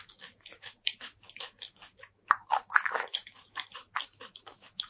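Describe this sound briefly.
Close-miked mouth chewing a mouthful of food with the lips closed.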